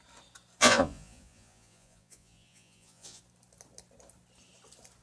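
Fingers handling a small 3D-printed plastic terminal block and a stripped copper wire, with faint small clicks and taps. One loud, brief noise about half a second in, over a low steady hum.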